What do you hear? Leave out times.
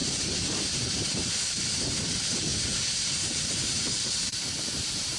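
GWR Large Prairie 2-6-2T tank engine 4110 approaching with a passenger train, steam hissing steadily and loudly over slow, uneven low beats.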